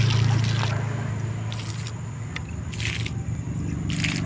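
Rustling and scraping of garden plants being pushed through and handled, in short bursts about a second apart, over a faint steady low hum.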